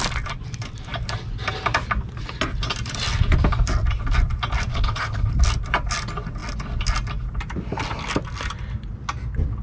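Small hand ratchet with a T40 Torx bit on a short extension, clicking in irregular runs as mounting screws are driven in by hand.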